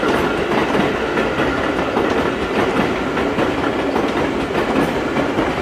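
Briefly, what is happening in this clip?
Seibu 40000 series commuter cars, hauled unpowered behind an electric locomotive, rolling past with a steady rumble of wheels on the rails and scattered clicks over the track.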